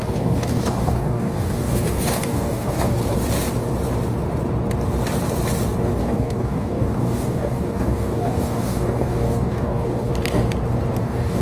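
Cabin running noise of an 800 series Kyushu Shinkansen train under way: a steady low rumble with a constant hum and a few faint clicks.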